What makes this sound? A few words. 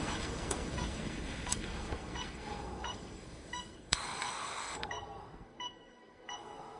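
heart monitor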